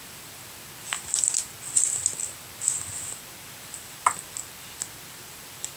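Light clicks and taps on a laptop, made while the page is scrolled: a quick cluster about a second in, then a few single clicks spaced out.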